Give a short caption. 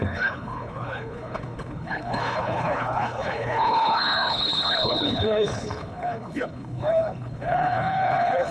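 Shouting and chatter from players, coaches and spectators on a football sideline.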